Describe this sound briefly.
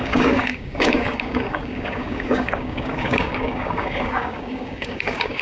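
Mountain bike rolling along a dirt and gravel trail: steady tyre and rolling noise with the bike rattling, and sharp knocks over bumps.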